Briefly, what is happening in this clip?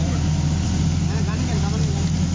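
Diesel engine of a backhoe loader running steadily.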